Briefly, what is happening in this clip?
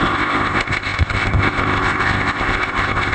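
A plane's motor whining.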